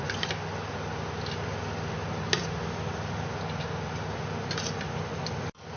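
Steady background hum with a few faint, sharp clicks as boiled basmati rice is poured in a layer into a steel pot. The sound drops out for an instant near the end.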